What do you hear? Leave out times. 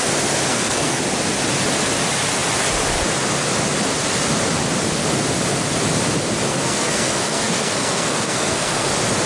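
Fire hydrant knocked off by a car, with water shooting from the open main and raining back down: a loud, steady rush.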